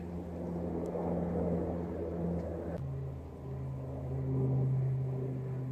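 A steady low mechanical hum that shifts abruptly to a different pitch about three seconds in.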